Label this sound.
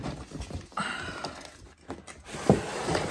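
cardboard box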